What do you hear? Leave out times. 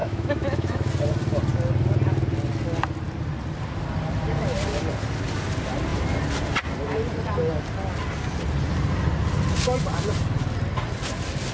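Busy market ambience: people talking and calling in the background over a steady low rumble of traffic.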